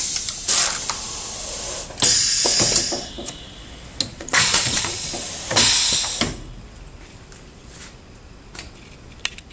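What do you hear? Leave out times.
MPS TF-100 stencil and screen printer running a contact print cycle: several loud bursts of hissing air with clunks and clicks from its actuators and moving print table.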